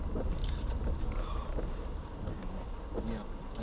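Low, steady rumble inside a stopped car's cabin, heard through a dash cam's microphone, with faint voices in the background.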